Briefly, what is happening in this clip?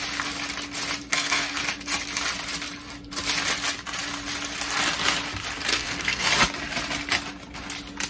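Plastic bag and wrap crinkling and rustling as hands handle them, on and off.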